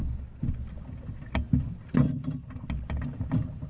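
Several sharp knocks and thumps on a small fishing boat as a fish is brought aboard, the loudest about two seconds in, over a low steady rumble.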